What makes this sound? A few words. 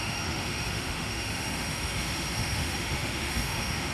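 jet engine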